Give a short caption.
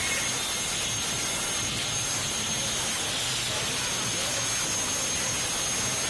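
Steady hissing noise, like static, with a faint thin high whine running through it.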